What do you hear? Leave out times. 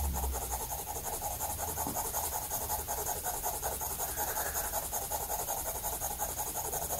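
Graphite pencil shading on drawing paper: faint, continuous scratching of small strokes, with a couple of short pauses.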